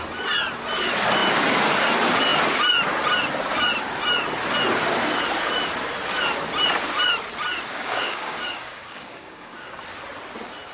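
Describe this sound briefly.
Surf washing in.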